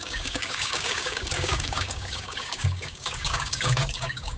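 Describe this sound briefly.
Water trickling and splashing in a plastic bucket of carp and wels catfish fry as the water is poured off.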